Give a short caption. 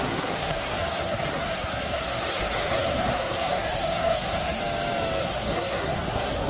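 Quadcopter drone's propellers whining steadily in flight, over a low wind noise.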